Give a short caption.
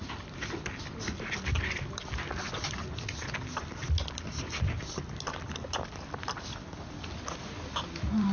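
Akita puppies suckling from their mother: rapid wet smacking and clicking of nursing mouths, with a few dull bumps.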